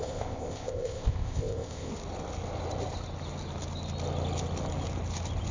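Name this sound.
footsteps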